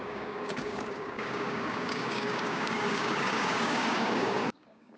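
Steady rushing wind and rolling noise from riding a mountain bike, with a constant low hum. It cuts off suddenly near the end, leaving a much quieter background.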